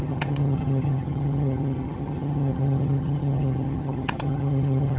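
Steady low hum in the room, with two quick double clicks: one about half a second in and one about four seconds in, from handling the iPhone.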